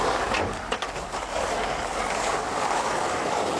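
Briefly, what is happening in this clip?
Skateboard wheels rolling over street asphalt and paving, with sharp clacks now and then as the board is popped and lands.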